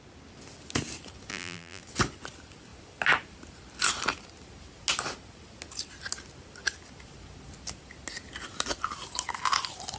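Store-bought slime in a small plastic tub: a few separate sharp plastic clicks and pops as the cap comes off. Then a run of wet, crackling squelches as the slime is squeezed out into a tray.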